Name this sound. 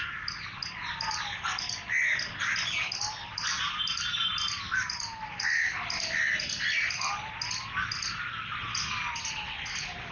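birds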